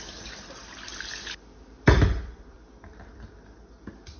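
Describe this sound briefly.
Water running and splashing in a stainless steel sink as raw chicken drumsticks are scrubbed and rinsed by hand.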